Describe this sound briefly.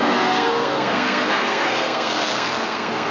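A pack of stock car engines running at racing speed.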